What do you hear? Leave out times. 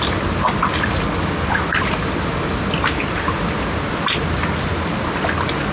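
Mountain stream babbling and trickling: a steady soft rush of water with scattered small drips and plops.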